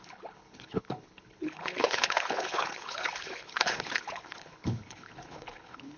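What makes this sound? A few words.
fish splashing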